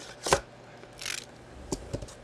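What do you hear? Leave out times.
Cardboard box being opened and handled.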